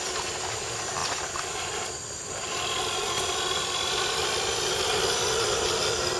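Electric motor and gear drive of an Axial SCX10 Dingo RC scale crawler running with a steady whine as it crawls through a muddy puddle.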